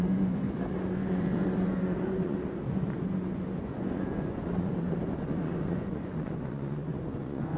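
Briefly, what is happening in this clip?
Honda CB1000R inline-four motorcycle engine running under way, its note climbing several times as the throttle is rolled on out of bends, under a steady rush of wind over a helmet-mounted camera.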